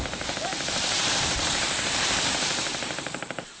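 A concrete building breaking apart and falling into the river as the eroding bank gives way: a loud, continuous rush of crumbling concrete and brick with a rapid crackle of many small impacts. It builds over the first second and dies down near the end.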